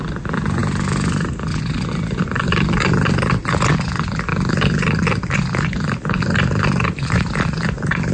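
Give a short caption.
Exotic shorthair cat purring steadily while it is scratched on the head. Quick soft clicks and rustles run over the purr, from the cat licking the air and the fingers working through its fur.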